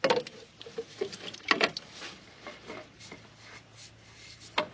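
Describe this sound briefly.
Scattered clicks, knocks and rubbing of hands working a spin-on hydraulic filter onto its mount on a tractor.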